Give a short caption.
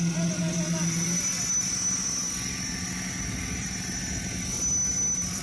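Small engine of a concrete poker vibrator running steadily, with a constant high-pitched whine over its hum.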